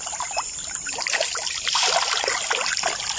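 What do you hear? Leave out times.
Shallow river water splashing and sloshing as a crowd of fish thrash at the surface, a steady run of many small splashes.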